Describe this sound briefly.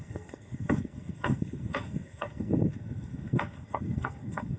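A knife chopping on a wooden cutting board: a few spaced strokes.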